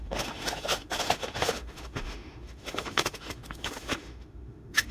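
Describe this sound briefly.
Packaging being handled and opened: a cardboard mailing box and a white plastic mailer rustling and crinkling in irregular spells.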